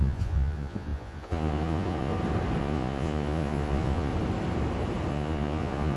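Outdoor ambience with wind rumbling on the microphone. About a second in, it cuts to a steady, even city hum with a few faint steady tones in it.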